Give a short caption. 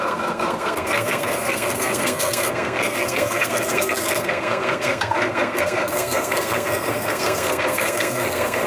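Metal lathe running, with a hacksaw blade held against the spinning external threads of a hydraulic cylinder part, scraping steadily to clean and deburr the threads.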